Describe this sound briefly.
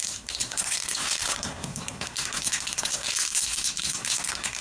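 Foil wrapper of a Pokémon trading card booster pack crinkling and tearing as it is opened and handled, with an irregular run of crackles.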